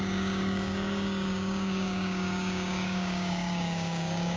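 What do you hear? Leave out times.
Three-engine modified garden tractor pulling a weight sled at full throttle.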